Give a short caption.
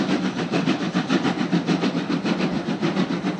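Steam train going by with its locomotives working hard, a dense run of exhaust beats over the rumble and clatter of the wheels, including German class 52 steam locomotive 52 1360-8. The sound holds steady.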